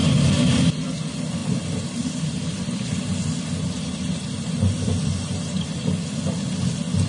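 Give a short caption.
Tap water running into a stainless steel sink over a colander of chili peppers as hands rinse them.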